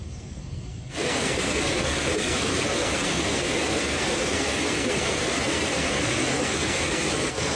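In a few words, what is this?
stream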